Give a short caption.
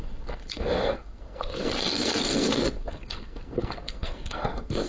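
Close-miked eating sounds: chewing and slurping spicy noodles and broth.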